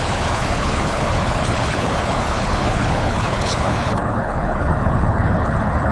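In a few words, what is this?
ship engine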